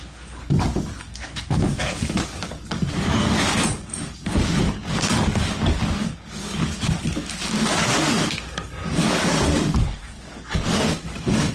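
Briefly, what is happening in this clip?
Cardboard shipping box being handled and opened: flaps rustling and scraping, with irregular knocks and thumps.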